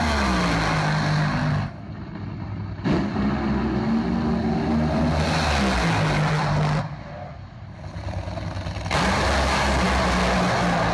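Nitromethane-burning Top Fuel dragster and Funny Car engines running very loud, heard in three separate bursts. In each burst the engine pitch slides down. The sound cuts in abruptly twice, about three seconds in and again near the end.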